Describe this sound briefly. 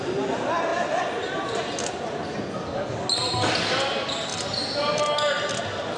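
Basketball game in an echoing gym: the ball bouncing on the hardwood court, sneakers squeaking, and players and spectators calling out.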